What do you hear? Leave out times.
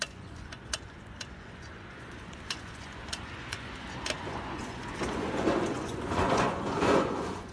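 Bicycle and its loaded cart rattling and clicking while being ridden over rough pavement.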